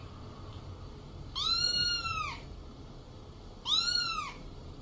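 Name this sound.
kitten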